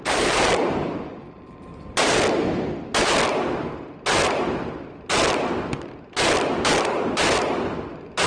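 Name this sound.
pistol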